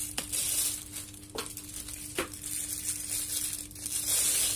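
Clear plastic wrapping crinkling and rustling as a bag strap is handled inside it, with three sharp clicks in the first half and a louder rustle near the end.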